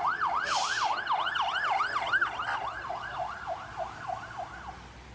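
An emergency vehicle's siren in a fast yelp, its pitch sweeping up and down about three times a second, loud at first and fading away over the last two seconds. A low rumble of street traffic runs underneath.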